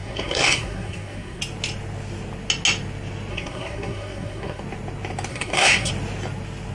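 A few light clicks and scrapes of kitchen utensils while dough ornaments are shaped by hand, the loudest about five and a half seconds in, over a faint steady hum.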